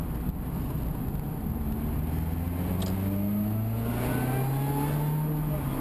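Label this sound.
car engine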